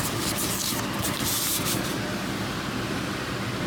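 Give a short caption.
Paper being handled: short bursts of soft scraping and rustling as a printed booklet and its packaging are moved.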